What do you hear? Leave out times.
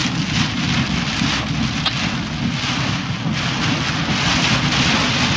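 Heavy rain hitting a car's windshield and roof in a severe thunderstorm, heard from inside the moving car as a steady, dense hiss over a low rumble.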